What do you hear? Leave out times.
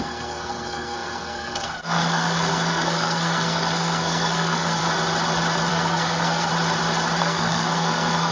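KitchenAid stand mixer beating the cheesecake filling, running steadily at a low speed.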